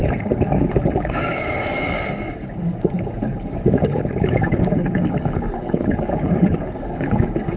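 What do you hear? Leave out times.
Scuba diver's breathing through a regulator, heard underwater: three short hissing breaths, with a steady bubbling and crackling of water between them.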